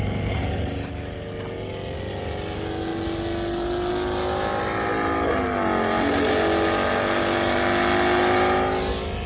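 Racing motorcycle engines at high revs from a motorcycle road-racing film, played through a TV's speaker. The engine note holds steady, dips and climbs back about five and a half seconds in, swells slowly and fades near the end.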